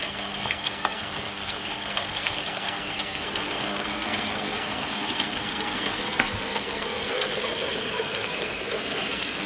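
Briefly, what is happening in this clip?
A 009 model locomotive on a Kato 2-8-0 chassis running along the track, its small electric motor giving a steady hum and hiss, with light scattered clicks from the wheels.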